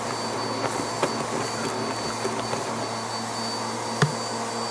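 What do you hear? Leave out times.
Vacuum cleaner running steadily with a high motor whine, its hose and crevice tool sucking debris off a shag carpet. Occasional sharp clicks sound over the hum.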